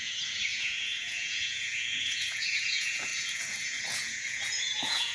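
Low, steady high-pitched background hiss with a few faint clicks and knocks.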